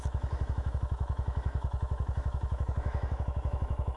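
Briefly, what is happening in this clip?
Royal Enfield Himalayan's 411 cc single-cylinder engine running steadily while the bike rides a dirt and gravel trail.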